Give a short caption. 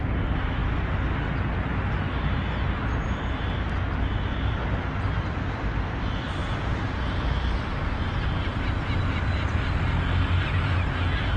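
Outdoor harbour ambience: a steady wash of wind and distant traffic rumble, with birds chirping and calling now and then.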